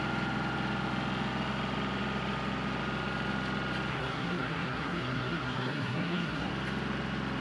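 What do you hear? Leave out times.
New Holland 1720 compact tractor's diesel engine running steadily at close range.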